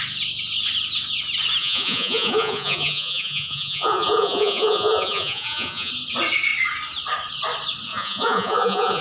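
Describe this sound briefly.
A flock of chicks cheeping continuously in a dense, high-pitched chorus.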